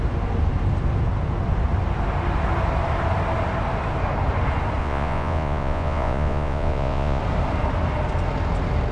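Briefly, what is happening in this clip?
Truck engine and tyres running steadily on the road: a low rumble with a whine that slowly drifts in pitch.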